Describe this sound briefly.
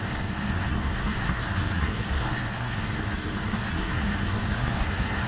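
Small radio-controlled foam aerobatic plane in flight, its electric motor and propeller giving a steady whine and buzz, with a few brief rises and falls in pitch as the throttle changes.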